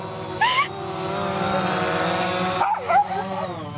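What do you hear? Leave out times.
DJI Phantom 4 quadcopter's rotors whining steadily close by, the pitch dipping and rising as it manoeuvres, while a bichon frise gives several short yips and barks at it.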